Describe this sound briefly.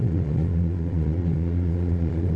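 Inside an Appenzeller Bahnen narrow-gauge rack train on the move: a steady low drone of the traction motors and running gear.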